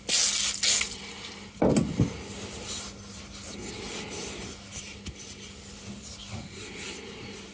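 Aerosol spray can with a straw nozzle hissing in two short bursts as it coats a steel punch in foam, followed about one and a half seconds in by a single sharp knock, the loudest sound. After that, faint rubbing of hands working over the wet metal.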